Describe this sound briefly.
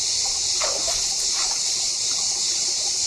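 Shallow rocky stream trickling, a steady even hiss of running water.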